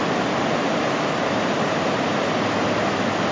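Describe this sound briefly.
Rushing water of a waterfall and creek, a steady, unbroken wash of noise.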